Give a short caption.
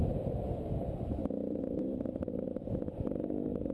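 Beta 300 RR two-stroke dirt bike engine under load, revving up and falling back again and again as the throttle is worked, its pitch rising and dropping with each burst.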